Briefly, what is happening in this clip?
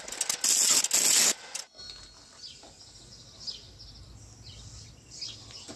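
Stick arc welding on steel bars.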